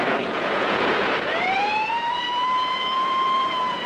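A rushing noise, then about a second and a half in an outdoor warning siren winds up into a steady wail that begins to sink slowly near the end. It is the siren sounding a tornado warning.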